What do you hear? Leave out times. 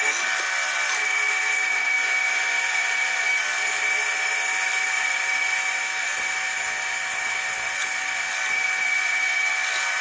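Drill press running, drilling a 13/16-inch hole through a thick aluminum block with a steady, high-pitched whine.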